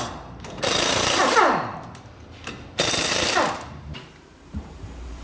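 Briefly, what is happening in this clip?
Pneumatic impact wrench on a car's wheel nuts: about four short bursts, each falling in pitch as it winds down.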